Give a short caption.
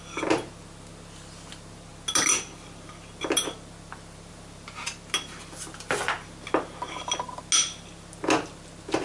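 Metal teaspoon clinking and scraping against a glass bowl and a plastic tub as a creamy spread is scooped out and stirred into flaked tuna.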